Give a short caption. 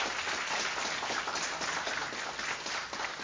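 Audience applauding.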